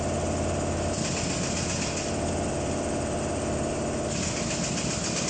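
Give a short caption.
A steady mechanical hum of an engine or motor running at constant speed.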